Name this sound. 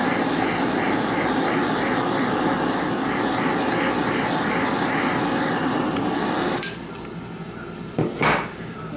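kitchen torch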